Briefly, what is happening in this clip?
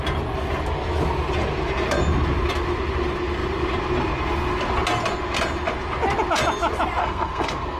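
Old ore-mill machinery running on an electric motor with belt and chain drives: a steady mechanical hum with several sharp clicks and knocks.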